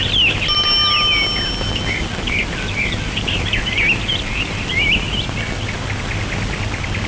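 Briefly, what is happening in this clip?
Birds chirping in a busy, steady chorus of quick calls.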